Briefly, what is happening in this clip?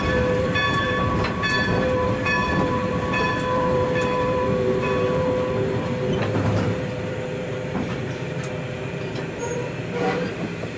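Steam whistle of Baldwin 2-10-0 Decapod No. 90 sounding.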